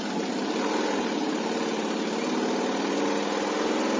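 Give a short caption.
Harley-Davidson V-twin touring motorcycle engine in a dyno pull.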